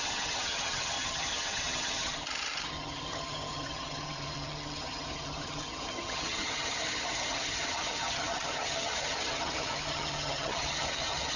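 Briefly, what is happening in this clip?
Electric motors and plastic gearing of a motorised LEGO Technic 8043 excavator whirring as the boom, arm and bucket are driven by their linear actuators.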